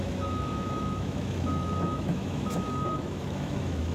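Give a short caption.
A heavy diesel demolition machine running steadily.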